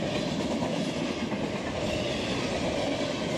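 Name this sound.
freight train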